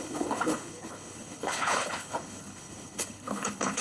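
Small knocks and clicks of bolts and the kick-start cover being handled on an MBK Spirit scooter engine casing while the bolts are tried in their holes, with a quick run of sharp clicks near the end.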